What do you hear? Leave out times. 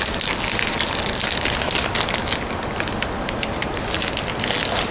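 Plastic packaging bag crinkling and crackling as it is cut open with a knife and peeled off a raw duck breast.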